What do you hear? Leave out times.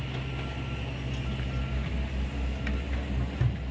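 Diesel engines of construction machinery running, in three stretches split by sudden cuts. First a skid steer loader's engine runs steadily.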